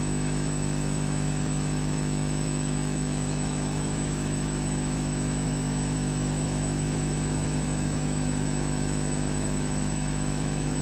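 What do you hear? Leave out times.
Steady electrical hum made of several fixed tones, from the audio feed of a nest webcam, over a faint even hiss.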